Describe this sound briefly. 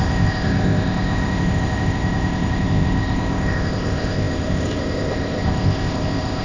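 Steady drone of a news helicopter's engine and rotors heard from on board, with a set of constant whining tones over a low rumble.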